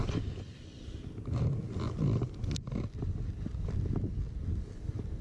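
Uneven low rumble of wind and rubbing on a body-worn camera's microphone as a sleeve brushes across it, with a few knocks and one sharp click about three seconds in.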